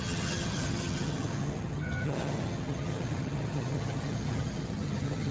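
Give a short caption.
Autorack freight cars rolling past, a steady rumble of steel wheels on the rails with wind noise on the microphone.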